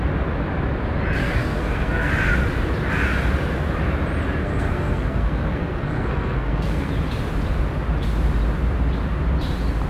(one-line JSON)
{"title": "Cetatuia Park, Klausenburg, Rumänien - Cluj, Cetatuia, Fortress Hill, day sound installation", "date": "2014-05-26 11:00:00", "description": "At the monument of Cetatuia. A recording of the multi channel day composition of the temporary sound and light installation project Fortress Hill interfering with the city sound and light wind attacks. headphone listening recommeded.\nSoundmap Fortress Hill//: Cetatuia - topographic field recordings, sound art installations and social ambiences", "latitude": "46.77", "longitude": "23.58", "altitude": "396", "timezone": "Europe/Bucharest"}